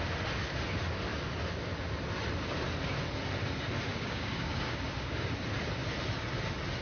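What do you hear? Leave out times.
Freight train's tank wagons rolling past, their wheels steadily rumbling and clattering on the rails.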